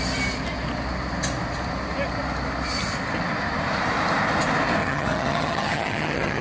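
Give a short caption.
Road traffic passing close by: several vehicles, trucks among them, go past one after another, each swelling and fading away.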